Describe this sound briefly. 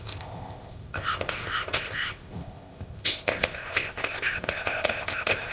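A metal teaspoon stirring cappuccino in a mug, with rapid clinks of the spoon against the mug's sides. It comes in three spells with two short pauses between.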